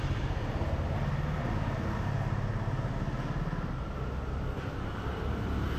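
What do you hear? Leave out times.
Street traffic: motor vehicles and motorcycles passing, their engines swelling and fading several times over a steady low rumble.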